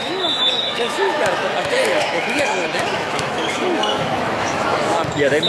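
Crowd noise of a busy indoor volleyball tournament hall: many overlapping voices and frequent volleyball thuds. A referee's whistle blows at the start and again just before the end.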